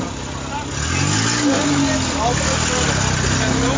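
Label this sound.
car engine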